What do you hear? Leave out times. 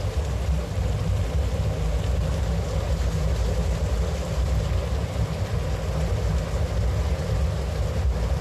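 Water trickling and dripping from a mossy rock ledge, splashing steadily onto wet leaves and stones, over a steady low rumble.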